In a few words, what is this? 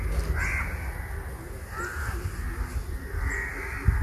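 crow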